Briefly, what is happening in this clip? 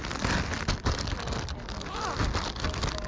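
Clear zip-top plastic bag crinkling and crackling as it is handled close to the microphone.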